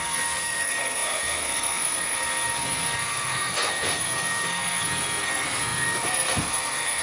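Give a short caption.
Stick vacuum cleaner running with a steady high whine over a rush of airflow.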